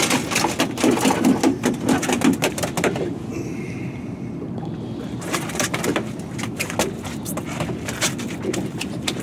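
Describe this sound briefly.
A freshly caught striped bass flopping and slapping on a boat's fiberglass deck.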